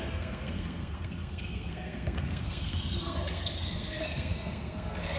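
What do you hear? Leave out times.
Basketball game sounds on a hardwood gym floor: the ball bouncing as it is dribbled and passed, with players calling out to each other.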